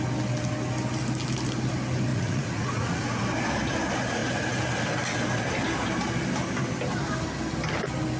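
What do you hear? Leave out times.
Komatsu PC70 hydraulic excavator's diesel engine running steadily as it digs a ditch.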